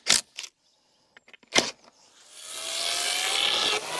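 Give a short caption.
Small cordless chainsaw cutting through old wooden boards in several separate runs. Its motor pitch sags as the chain bites into the wood and picks up again as the cut eases.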